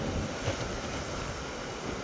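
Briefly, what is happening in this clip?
Container freight train rolling past behind an electric locomotive: a steady rumble of steel wheels on rail.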